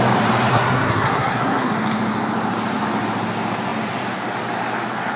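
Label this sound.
engine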